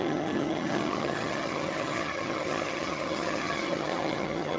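Class 66 diesel locomotive's two-stroke EMD V12 engine idling steadily while the locomotive stands, with a constant droning hum.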